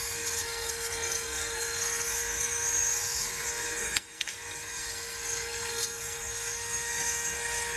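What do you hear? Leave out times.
Dremel rotary tool with a diamond bit spinning up and grinding into a broken bolt.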